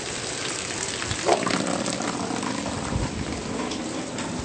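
Heavy rain mixed with hail, a dense patter with many sharp ticks of stones striking a hard surface. There is a louder knock about one and a half seconds in.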